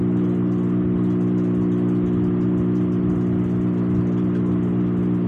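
A steady machine hum made of several even low tones that do not change, over a soft even hiss.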